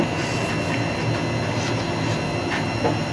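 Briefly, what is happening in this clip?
A steady mechanical hum, like a running appliance, with a faint high whine and scattered light clicks.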